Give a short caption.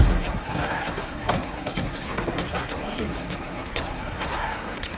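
Toy remote-control excavator working.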